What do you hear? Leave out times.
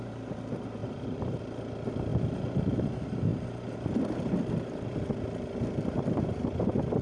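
Bajaj Pulsar NS200's single-cylinder engine pulling the bike up a stony dirt track. The throttle opens and eases, with a few brief drops in engine sound.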